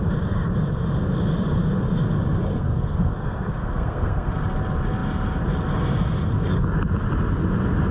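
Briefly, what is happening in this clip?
Motorboat running at speed across open water.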